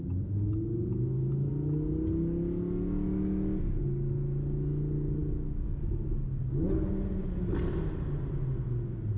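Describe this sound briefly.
Audi R8 V10 Plus's naturally aspirated 5.2-litre V10 heard from inside the cabin: revs rising and falling as the car slows and gears down, with quick rev spikes on the downshifts.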